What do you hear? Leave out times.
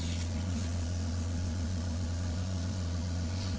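Operating-theatre equipment.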